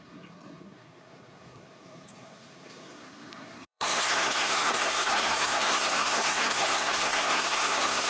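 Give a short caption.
A motor-driven power hammer pounds red-hot steel.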